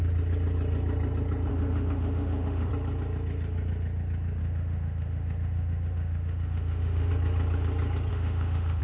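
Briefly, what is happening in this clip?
A steady low mechanical drone.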